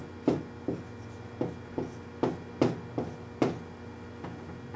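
Dry-erase marker writing on a whiteboard: about ten short, separate strokes. A faint steady electrical hum runs underneath.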